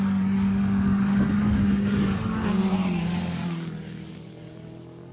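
Two rally cars passing at speed on a gravel stage, engines running hard. The engine pitch drops as they go by about two and a half seconds in, with a hiss of tyres on gravel, then the sound fades as they pull away.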